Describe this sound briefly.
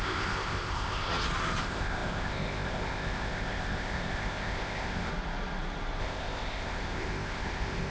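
Steady low rumble of diesel engines from heavy road-repair machinery, an asphalt paver and a dump truck laying asphalt, mixed with street traffic.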